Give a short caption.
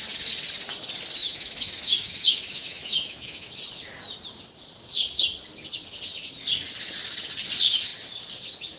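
Pencil scratching on paper in quick, short drawing and hatching strokes: a dense, high-pitched scratchy hiss with brief pauses between runs of strokes.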